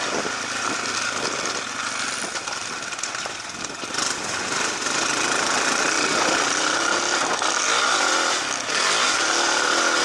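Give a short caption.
Off-road motorcycle engine running while being ridden, rising and falling with the throttle.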